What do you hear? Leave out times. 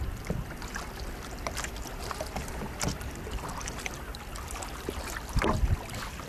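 Water splashing around a kayak at sea.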